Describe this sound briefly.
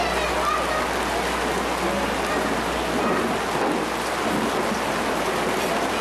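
Heavy rain pouring down, a steady dense hiss of water falling on the street.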